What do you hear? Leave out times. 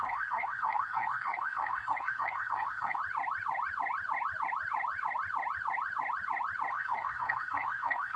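Australian police car siren on a fast yelp.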